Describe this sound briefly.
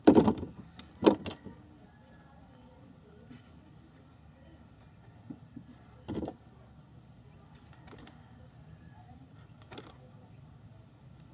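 A phone being handled and bumped against the body and clothing: scattered sharp knocks and rubbing.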